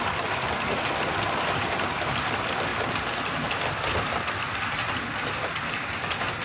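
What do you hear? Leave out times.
Model freight train, a locomotive hauling a long rake of hopper wagons, running past on the layout's track: a steady rolling rattle full of small clicks from the wheels on the rails.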